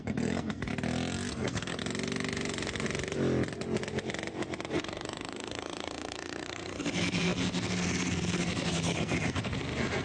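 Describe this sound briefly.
Vintage two-stroke snowmobile engines running.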